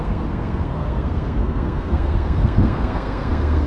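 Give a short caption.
Outdoor city street ambience.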